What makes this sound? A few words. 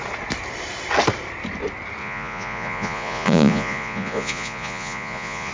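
impacts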